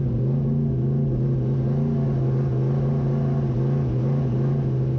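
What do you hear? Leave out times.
Small-block 358 dirt modified race engine running at low revs, heard from inside the car's cockpit.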